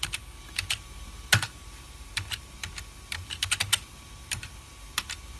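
Computer keyboard typing: scattered, irregular keystrokes, one louder than the rest about one and a half seconds in.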